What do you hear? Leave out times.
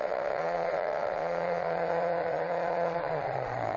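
Lada Niva's four-cylinder petrol engine working under load as the car climbs a muddy, rutted slope.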